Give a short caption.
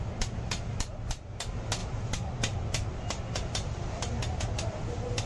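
A steel knife blade tapping against a wire grill basket of grilled fish.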